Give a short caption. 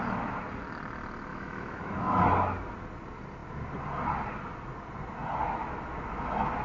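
A car driving through town, heard from inside the cabin.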